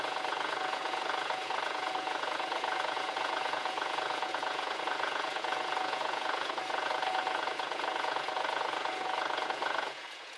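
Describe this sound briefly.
Metal lathe turning down a small metal rod in a four-jaw chuck.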